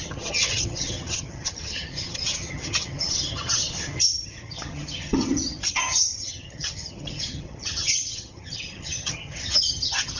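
Small birds chirping busily, with many short, high chirps overlapping throughout, and scattered sharp clicks among them.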